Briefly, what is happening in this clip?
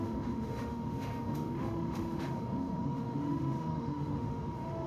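Interior noise of a Wright StreetDeck Electroliner battery-electric double-decker bus on the move: a steady high whine over a low rumble, with scattered rattles and clicks from the body.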